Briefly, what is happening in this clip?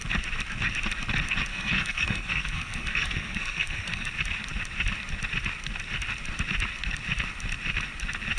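Continuous rumbling and knocking of a camera strapped to a border collie's harness, jostled and rubbed as the dog moves, with wind on the microphone.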